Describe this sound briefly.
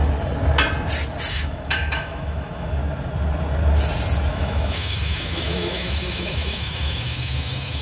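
Gas hissing from an oxy-fuel torch as it is readied for lighting: a few short hisses.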